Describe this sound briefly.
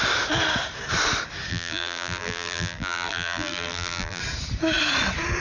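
Heavy, quick panting and gasping, some breaths voiced, of people catching their breath after running hard.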